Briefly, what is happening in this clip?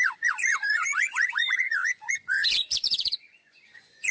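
White-rumped shama singing almost without a break.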